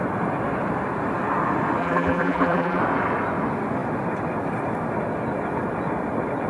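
A train moving far off across a rail depot: a steady low rumble that swells a little between about one and a half and three and a half seconds in.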